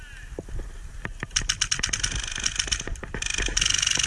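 Airsoft gunfire: quick strings of sharp shots from about one and a half seconds in, running together into a long, rapid full-auto string near the end.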